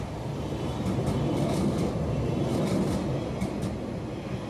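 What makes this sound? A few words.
train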